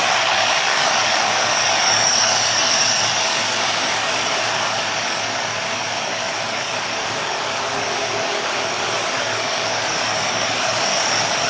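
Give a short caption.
The four Allison T56 turboprop engines of a Lockheed C-130 Hercules running as it taxis, a steady dense propeller and turbine noise with a constant high whine on top.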